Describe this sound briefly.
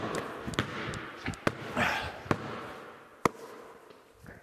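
Basketballs bouncing on a concrete floor and hitting the backboard and rim. There are many irregular sharp impacts, each echoing in a large, bare, metal-walled barn.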